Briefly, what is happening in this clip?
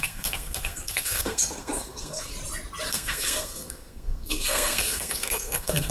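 Quick, irregular clicking of a computer keyboard and mouse.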